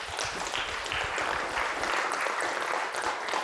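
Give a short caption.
Audience applauding.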